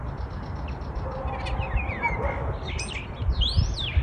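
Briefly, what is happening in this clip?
A flock of starlings perched in a tree, chattering with many overlapping whistles, chirps and sliding calls, over a low background rumble.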